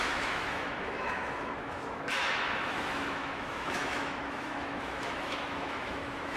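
Ice hockey play on a rink: skates carving and scraping on the ice, with a sharp scraping hiss about two seconds in and quick clacks of sticks and puck, then a sharp hit near the end, over a steady arena hum.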